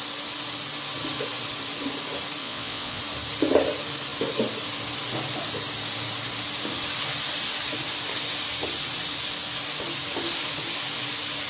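Button mushrooms sizzling in oil in a nonstick wok, a steady high hiss, with a few light knocks about three and a half to four and a half seconds in.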